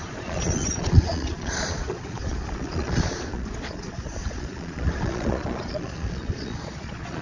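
Light rustling and small clicks of fishing tackle being handled, with weed being cleared off the lure, over a steady background of wind noise. A brief, higher hissy rustle comes about half a second in.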